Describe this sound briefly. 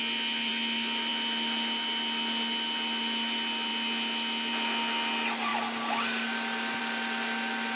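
Home-made 3-axis CNC mill running a chamber-fluting program.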